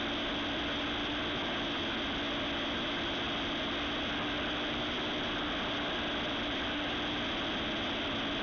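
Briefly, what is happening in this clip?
Gyrocopter's engine and pusher propeller running steadily in flight, loud and unbroken, mixed with dense wind noise on the onboard microphone.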